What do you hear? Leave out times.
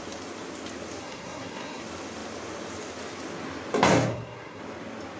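A metal spoon stirring and scraping sliced onions and green chillies in hot oil in a non-stick kadai.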